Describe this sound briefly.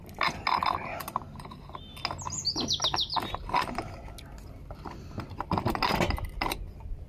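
Small birds chirping in two short bursts of rapid high trills, among scattered clinks and knocks as metal fittings are handled.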